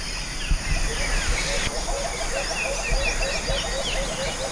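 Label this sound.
birds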